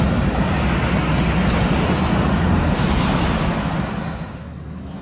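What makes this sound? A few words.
tram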